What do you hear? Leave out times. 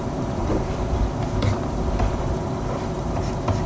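A stylus tapping and scratching on a graphics tablet: irregular light clicks and scrapes throughout, over a steady low electrical hum.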